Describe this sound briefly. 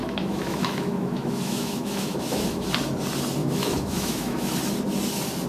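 A small paint roller rolling a clear finish over a pine end-grain board, a repeated rubbing and swishing of the roller against the wood, over a steady low hum.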